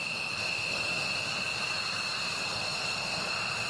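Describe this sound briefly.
F-16 fighter jet engines running at low power, a steady high whine over a loud jet rush, as from jets taxiing.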